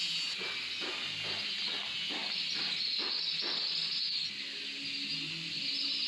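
Insects chirring in a high, rapidly pulsing chorus, loudest about halfway through, with a few light knocks in the first half.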